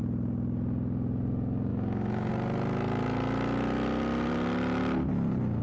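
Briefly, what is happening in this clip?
Harley-Davidson Milwaukee-Eight V-twin, fitted with a prototype Andrews cam, running through a D&D Billet Cat exhaust while riding.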